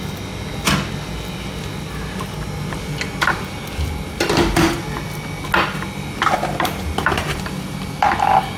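Wooden chopsticks tapping and scraping against a ceramic bowl as an egg is stirred into thick choux pastry dough: irregular sharp clicks, a few at first and then coming quickly in the second half.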